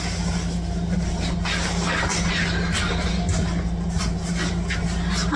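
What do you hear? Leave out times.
Handling noise from a camera being set up.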